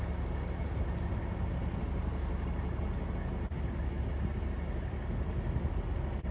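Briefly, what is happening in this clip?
Diesel semi-truck engines running close to the microphone.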